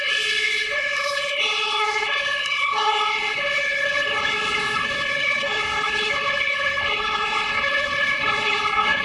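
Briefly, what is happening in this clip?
German fire engines' two-tone Martinshorn siren, alternating high and low notes without a break as the trucks drive past.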